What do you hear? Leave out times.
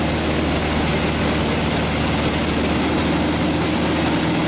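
Single-engine propeller airplane in cruise flight, heard from inside the cockpit: a steady, even drone of the engine and propeller with air noise, holding the same pitch and loudness throughout.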